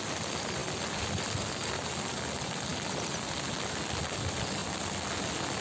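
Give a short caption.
Steady, even outdoor hiss, with faint low rumbles now and then.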